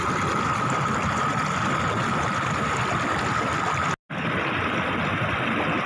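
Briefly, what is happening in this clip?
Steady rushing of flowing river water.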